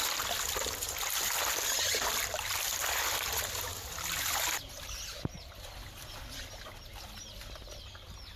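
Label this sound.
water splashing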